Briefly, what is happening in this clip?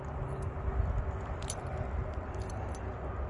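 Small metallic clicks and jingles from a Rooster Tail spinner's blade and hook being worked free of a small bass's mouth and handled, over a steady low rumble.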